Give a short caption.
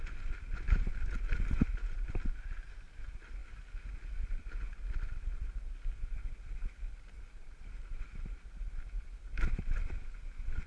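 Rumble and rattle of a steel-frame touring bike rolling down a rough gravel trail, heard from the handlebars, with wind buffeting the microphone.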